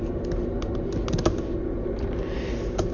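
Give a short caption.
Keys tapped on a computer keyboard while a spreadsheet formula is typed in: scattered clicks.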